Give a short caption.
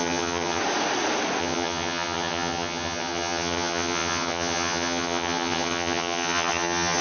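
Sea surf washing steadily over the rocks and concrete wave-breaker blocks at the foot of a seawall, a continuous rushing with some wind on the microphone.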